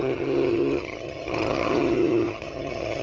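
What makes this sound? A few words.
moped engine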